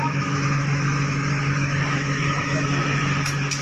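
Fast ferry's diesel engines running with a steady, loud low drone while the exhaust at the hull side belches thick black smoke. A few sharp clicks come near the end.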